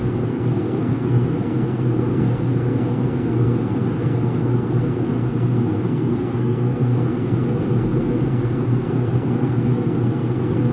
monheim, klappertorstr, fischräucherei - monheim, klappertorstr, fischräucherei, lüftung 02
einschalten und hochfahren der lüftung
direktmikrophonie stereo
soundmap nrw - social ambiences - sound in public spaces - in & outdoor nearfield recordings
klappertorstr, fischräucherei weber